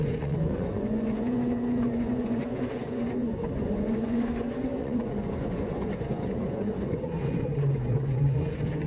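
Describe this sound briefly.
Renault Twingo rally car's engine heard from inside the cabin, revving hard and dropping back again and again as the driver accelerates, shifts and lifts through the turns.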